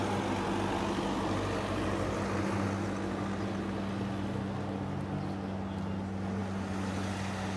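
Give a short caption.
Street traffic: a steady low hum.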